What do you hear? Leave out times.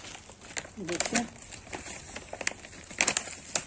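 Plastic cement bag crinkling and rustling in irregular bursts as cement is shaken out of it onto a heap of sand.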